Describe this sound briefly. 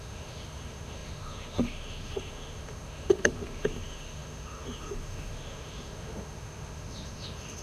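Open-country ambience with small birds chirping and calling on and off, over a steady high whine.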